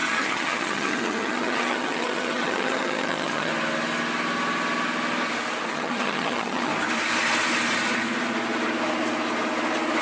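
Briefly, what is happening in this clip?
Stock car's V8 engine being started: a few clicks.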